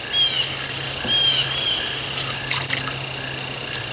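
Steady chorus of crickets and other insects trilling at the pond's edge, with evenly repeated short chirps and a few higher chirping notes over a low steady hum. A sharp click comes right at the start, and a few fainter clicks come later.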